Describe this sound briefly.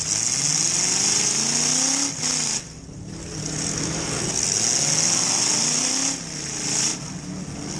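Demolition derby car's engine revving up and down again and again as it is driven, heard from inside the stripped-out cabin, with a loud high hiss that cuts in and out over it.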